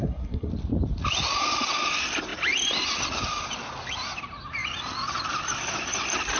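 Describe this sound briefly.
Traxxas Rustler radio-controlled truck.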